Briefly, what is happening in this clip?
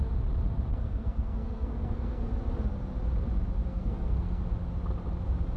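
Ferrari 458 Spider's naturally aspirated V8 under way with the roof down: the engine note climbs and drops back several times as it shifts up, over a steady low rumble of road and wind noise.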